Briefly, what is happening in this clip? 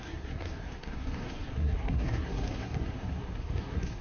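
Wind buffeting the microphone over the rumble and rattle of a bike going fast down a dirt singletrack, with a few sharp knocks.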